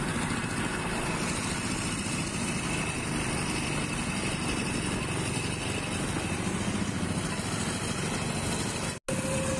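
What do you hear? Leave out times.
Diesel engine of a homemade motorcycle running steadily under way.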